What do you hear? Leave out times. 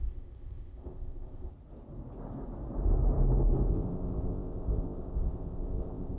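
Thunder rolling over steady rain.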